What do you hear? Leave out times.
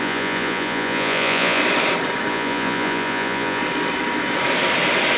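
Quantum PSV pressure-support ventilator running.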